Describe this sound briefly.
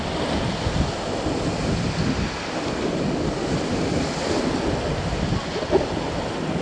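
Fast river water rushing around an inflatable raft, with wind buffeting the microphone.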